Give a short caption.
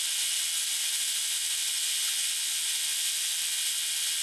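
Multi-needle embroidery machine stitching, a dense, steady, fast mechanical chatter.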